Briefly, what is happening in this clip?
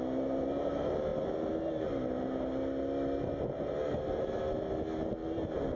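KTM RC 125's single-cylinder engine, heard from the rider's seat.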